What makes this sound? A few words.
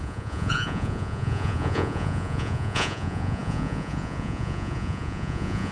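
telehandler engine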